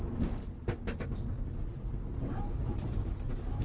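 Mitsubishi Lancer Evolution IV rally car's turbocharged four-cylinder engine pulling at speed on a gravel stage, heard inside the stripped cabin with steady road and tyre rumble. A few sharp knocks about a second in.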